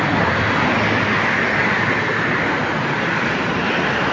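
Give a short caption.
ChS7 electric locomotive hauling a departing passenger train, with a steady rumble of the train on the move.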